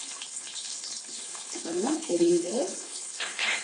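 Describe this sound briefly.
Peeled garlic cloves frying in hot sesame oil in an iron kadai: a steady high sizzling hiss.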